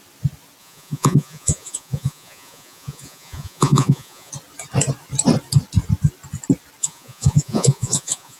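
Computer keyboard keys being typed, with a few scattered clicks at first and a denser run of irregular key taps in the second half.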